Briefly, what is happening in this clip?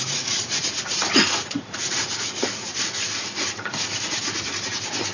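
Small paint roller rolling emulsion onto a wall, a repeated sticky swishing of back-and-forth strokes with a few short pauses while the roller is reloaded or moved.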